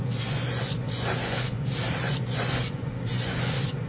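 Gravity-feed airbrush spraying clear coat, hissing in a run of short blasts under a second each with brief gaps between them, about one and a half a second. A steady low hum runs underneath.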